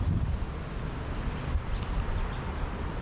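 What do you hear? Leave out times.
Road noise from inside a moving car: a steady rumble of tyres and engine.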